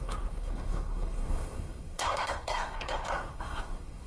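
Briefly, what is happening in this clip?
Small metal parts clinking and scraping as they are handled and fitted by hand at a motorcycle's rear axle chain adjuster.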